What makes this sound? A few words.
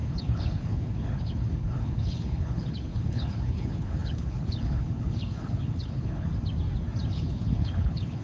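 outdoor ambience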